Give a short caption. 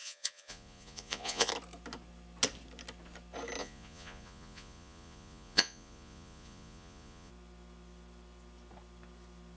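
Light metal clicks and clinks as a turned mild-steel guide is handled and slid into a knurled metal die-holder handle, over a faint steady hum.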